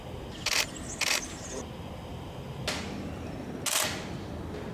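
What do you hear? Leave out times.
About six short, sharp bursts of noise at irregular intervals.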